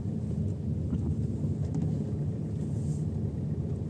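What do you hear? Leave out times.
Steady low road and engine rumble inside a moving Ford Kuga's cabin.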